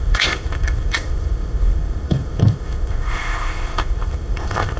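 Handling noises from a battery-powered soldering iron being opened and its AA batteries taken out: a few separate clicks and knocks of plastic and metal, the sharpest about half a second in, two duller knocks a little past two seconds, and a short soft rustle around three seconds.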